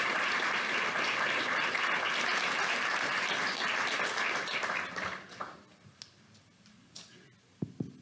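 Audience applauding, dying away about five to six seconds in, followed by a few soft knocks and clicks.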